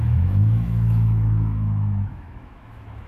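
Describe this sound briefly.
A nearby motor vehicle's engine running with a low, steady hum.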